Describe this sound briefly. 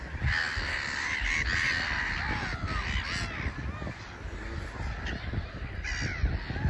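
A colony of black-headed gulls calling, with many short, harsh calls overlapping without pause.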